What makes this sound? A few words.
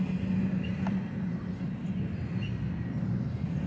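freight train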